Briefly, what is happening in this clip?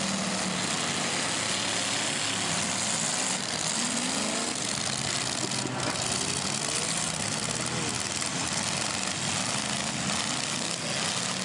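Several demolition-derby car engines running hard, their pitch rising and falling as they rev, over a steady dense roar.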